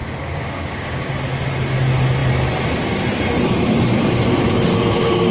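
Class 345 electric multiple unit running into the platform, its wheel-on-rail and motor noise growing steadily louder as it draws level.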